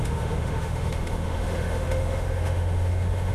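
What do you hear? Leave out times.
A TVS King three-wheeler's engine pulls under load as it accelerates in gear.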